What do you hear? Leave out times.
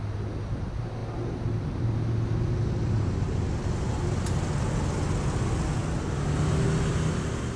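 Wind rushing over the microphone of a moving motor scooter, with the scooter's engine and surrounding city traffic underneath.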